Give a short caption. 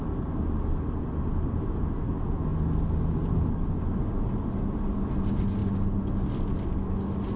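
Mini R50's four-cylinder petrol engine running with a Scorpion aftermarket exhaust, heard from inside the car over tyre and road noise while driving.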